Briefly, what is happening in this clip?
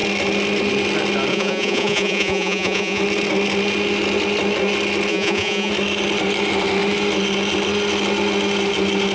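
Electric mixer grinder with a stainless-steel jar switched on and running steadily, grinding cashews, dried coconut and dry dates into powder.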